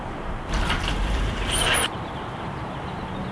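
Sliding glass patio door rolled open and shut on its track: two brief rushing rolls about a second apart, the second stopping abruptly. Underneath runs a steady low background hum.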